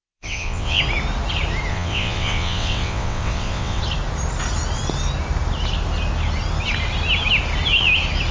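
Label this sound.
songbirds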